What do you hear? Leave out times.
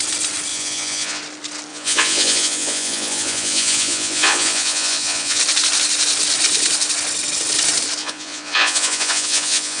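A cloth rubbing wax into bare MDF board: a steady, soft scrubbing with a few light knocks.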